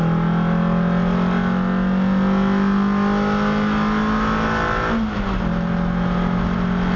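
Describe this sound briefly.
Race car engine heard from inside the stripped cockpit, pulling hard with its note climbing steadily.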